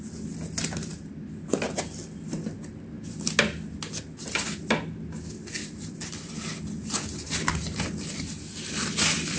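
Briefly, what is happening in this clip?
Thin packaging wrap rustling and crinkling as it is pulled off a sandwich grill by hand, in faint, irregular scrapes and crackles.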